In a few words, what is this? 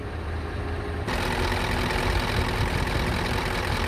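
truck engine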